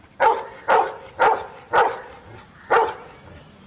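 Golden retriever giving five sharp, loud barks, about half a second apart with a longer pause before the last one. It is barking out the count in answer to an arithmetic question.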